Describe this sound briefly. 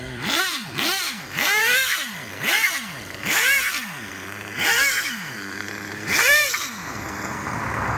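Traxxas Jato 3.3's TRX 3.3 two-stroke nitro engine idling and being blipped, about nine short revs that rise and fall back to idle.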